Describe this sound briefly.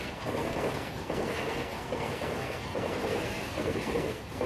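Pakistan Railways passenger coaches passing close by at speed. Their wheels clatter over the rail joints in a steady, rhythmic clickety-clack over a continuous rumble.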